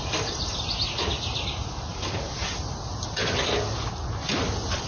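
Low steady background rumble with three sharp knocks or clinks in the second half, each a few tenths of a second to a second apart.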